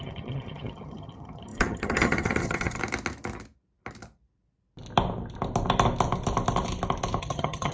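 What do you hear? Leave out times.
Handling a wooden nesting doll.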